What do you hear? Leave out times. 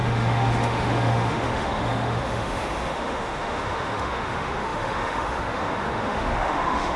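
Steady outdoor vehicle noise.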